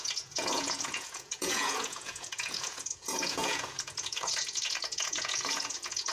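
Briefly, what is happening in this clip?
Dried red chillies frying in hot oil in a metal pan, sizzling steadily, with frequent scrapes and clicks of a metal slotted spoon stirring them against the pan.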